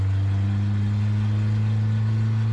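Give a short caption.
1967 Datsun 520 pickup's four-cylinder engine running open straight out of the headers while the truck is driven.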